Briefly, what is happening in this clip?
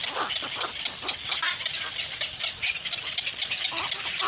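Birds at a tree-nesting colony of cormorants and herons: a constant chatter of many short, high calls.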